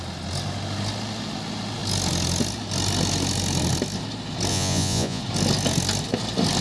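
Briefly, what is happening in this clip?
Diesel tractor engines running, their note stepping up and down in pitch as the tractors work to pull a mud-laden trolley through soft ground.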